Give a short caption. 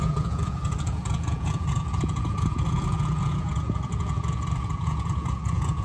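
Drag-racing cars' engines: one accelerates hard, its note climbing and stepping down through several gear changes.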